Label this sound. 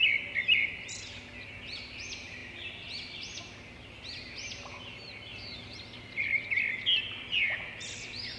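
bird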